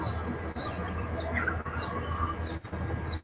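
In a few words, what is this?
bird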